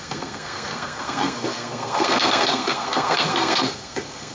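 Sewing machine stitching through the layers of a quilt, its needle running in a fast clatter that grows louder from about two to three and a half seconds in, then slows.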